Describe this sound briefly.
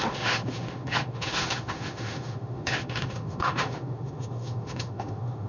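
A cardboard mailer box being opened by hand: the lid slid and lifted with cardboard rustling and scraping, and a stoneware plate lifted out.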